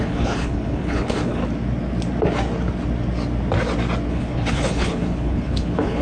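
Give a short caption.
A flat spreader scraping and smearing body filler across a mixing board: soft, uneven rubbing strokes with scattered sharp taps and clicks as its edge catches the board.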